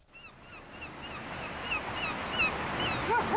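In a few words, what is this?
gull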